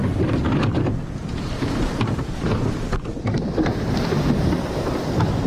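Wind noise on the microphone over surf and water splashing around a surf boat as its crew climbs in and starts rowing. Scattered sharp knocks run through it.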